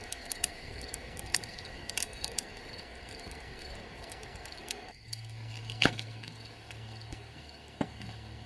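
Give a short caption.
Crickets chirping in a steady pulsing chorus, with sharp crackles and pops from a wood fire burning in a metal fire pit.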